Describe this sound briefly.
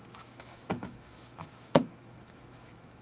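Hard plastic trading-card cases clicking and tapping as they are handled and set down on a table: about ten light, sharp clicks at irregular intervals.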